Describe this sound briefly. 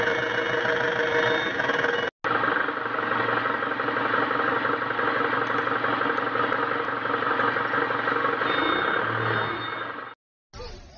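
A short voice sound sliding up and down in pitch.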